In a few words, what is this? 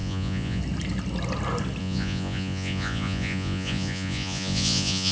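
water tap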